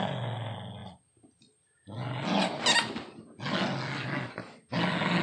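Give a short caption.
Puppy growling in play while tugging on a plush toy.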